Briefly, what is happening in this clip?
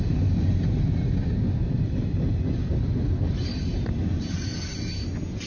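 Norfolk Southern freight cars (covered hoppers and boxcars) rolling past close by, with a steady heavy rumble of wheels on rail.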